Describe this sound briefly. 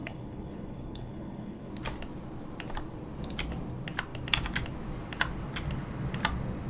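Scattered, irregular clicks of a computer mouse and keyboard in use, over a faint low steady hum.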